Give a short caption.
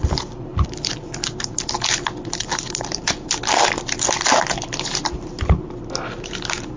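Baseball card packs' wrappers crinkling and tearing as packs are ripped open and handled, mixed with cards being shuffled and set down in stacks; an irregular run of sharp crackles and snaps.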